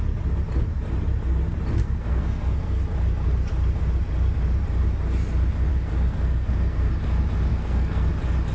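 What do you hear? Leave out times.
Semi truck's diesel engine running at low speed, heard from inside the cab.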